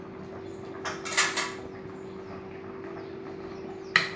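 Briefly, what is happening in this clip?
Steady hum of a homemade quail-egg incubator running, with several sharp clicks and knocks.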